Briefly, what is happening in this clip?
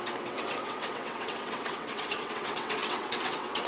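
Electric model train running on its track: a steady low motor hum under a quick, continuous patter of small wheel clicks.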